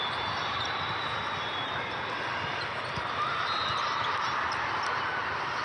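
Indoor volleyball match: a ball being bounced and hit in a gym over a steady hubbub of players and spectators, with a few short high squeaks.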